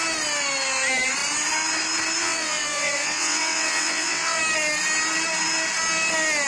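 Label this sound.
router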